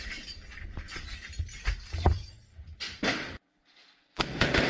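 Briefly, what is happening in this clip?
Two long bursts of rapid automatic rifle fire.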